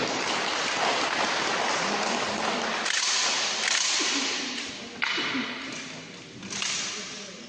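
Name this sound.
firearm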